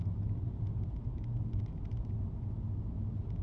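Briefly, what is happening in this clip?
Car driving steadily on a wet highway, heard from inside the cabin: a steady low rumble of road and engine noise.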